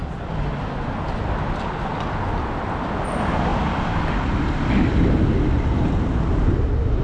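Wind rushing over the microphone of a camera on a moving bicycle, with road and tyre noise on a slightly wet city street underneath. It grows a little louder about halfway through.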